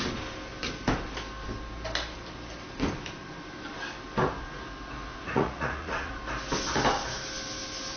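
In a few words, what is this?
hammer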